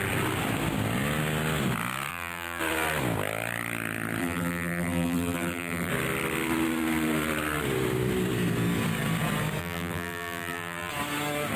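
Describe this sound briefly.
Several dirt-bike engines revving hard and accelerating on an ice track, their pitch rising and falling again and again as the bikes go round.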